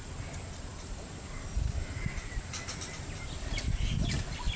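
Outdoor ambience: a steady high-pitched whine like insects, a low rumble, and a few short bird calls with some clicks over the last two seconds.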